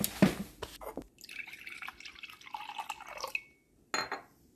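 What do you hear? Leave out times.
Homemade foley of a drink at a bar: a few clunks and knocks.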